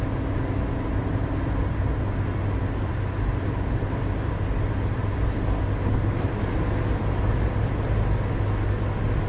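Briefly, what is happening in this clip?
Car cabin noise while driving: steady road and engine noise with a constant low hum.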